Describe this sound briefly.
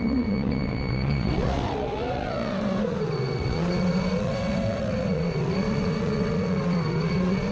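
FPV quadcopter's motors and propellers buzzing, the pitch wavering slightly as the throttle changes.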